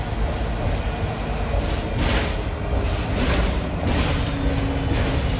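Interior ride noise of a 2008 Nova Bus LFS city bus: a steady low rumble of engine and road, with a few brief rushes of noise about two, three and four seconds in.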